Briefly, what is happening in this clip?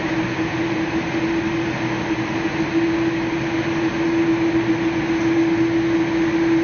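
Jet airliner cabin ambience.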